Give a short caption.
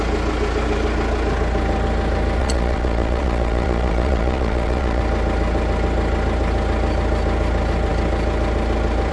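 An engine idling steadily and evenly, with a few faint clicks from wheel nuts and a socket wrench.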